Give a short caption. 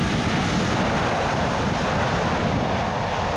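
Jet engine noise from a China Eastern Airbus A350-900's two Rolls-Royce Trent XWB turbofans as the airliner rolls out on the runway after landing: a loud, steady rumble, with wind buffeting the microphone.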